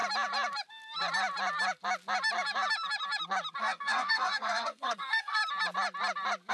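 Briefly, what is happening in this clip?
A large flock of snow geese and greater white-fronted geese (specklebellies) calling in flight overhead.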